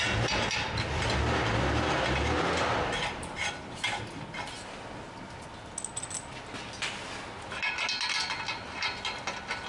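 Rustling handling noise, then light metal clicks and rattles from the spring-loaded bolts and their coil springs being fitted by hand into an exhaust pipe flange joint. Near the end comes a quick run of sharp clicks.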